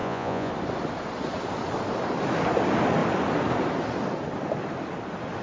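A steady rushing noise like surf, swelling about two and a half seconds in and easing off again.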